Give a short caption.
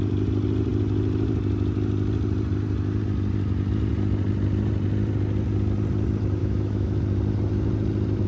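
Sand rail engine running steadily: a loud, even drone that holds one pitch throughout, with no revving.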